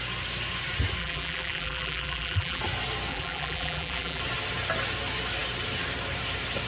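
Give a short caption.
Beef strips frying in a skillet, a steady sizzle, stirred with a wooden spatula that scrapes and knocks against the pan a few times.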